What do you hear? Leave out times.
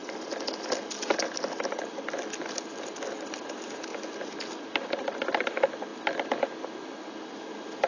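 Removable contact paper being laid onto a sheet of adhesive vinyl and smoothed down by hand: faint scattered crinkles, taps and rubbing over a steady low hum.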